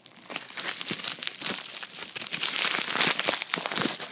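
Plastic mailer bag crinkling and crackling as it is handled and pulled open, growing louder about two seconds in.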